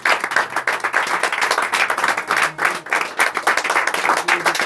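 Audience applauding: many hands clapping at an even level.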